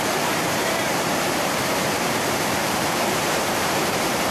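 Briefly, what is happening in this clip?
Steady, loud roar of a whitewater rapid pouring over and around boulders.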